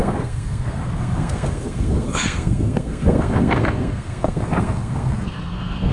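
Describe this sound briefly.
Heavy wind buffeting on a helmet-mounted camera's microphone during a fast downhill ski run, with irregular hiss and scrape from skis carving through the snow.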